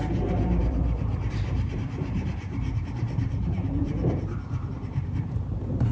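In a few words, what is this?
crayon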